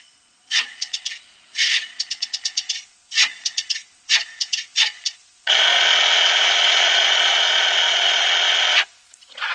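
Rotary payphone dial clicking out five digits, each a quick run of evenly spaced clicks. About five seconds in it gives way to a steady telephone ring for about three seconds that cuts off suddenly: the call coming in at a hotel switchboard.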